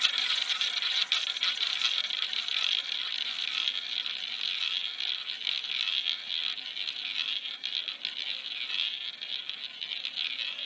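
Roulette ball spun onto a wooden roulette wheel, rolling around the track with a steady whirring that slowly fades as it loses speed.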